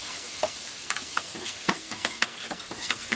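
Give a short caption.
Noodles sizzling on a flat steel teppanyaki griddle while metal spatulas scrape and clack against the plate.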